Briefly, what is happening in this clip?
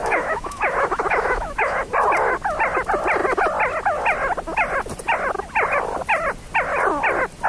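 See-see partridge calling, a dense, unbroken run of short repeated notes.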